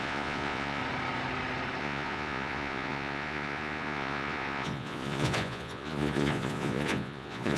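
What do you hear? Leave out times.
Flatbed recovery truck's diesel engine running steadily.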